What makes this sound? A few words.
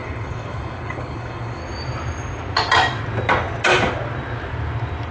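ladle and pot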